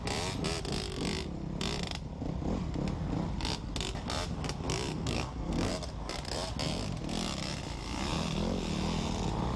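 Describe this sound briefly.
250cc off-road dirt bike engine revving up and down as it works along a tight, bumpy woods trail, its pitch rising and falling with each throttle burst.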